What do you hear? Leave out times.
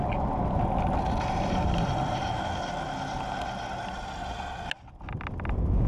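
Riding noise from a bicycle on an asphalt cycle path: wind rushing over the microphone and tyre rumble.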